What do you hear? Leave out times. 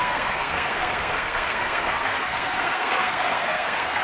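Spectators in a sports hall making a steady din of applause and cheering.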